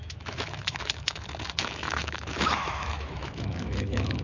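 Plastic toy packaging rustling and crinkling as it is handled, with scattered short crackles and ticks, densest near the middle.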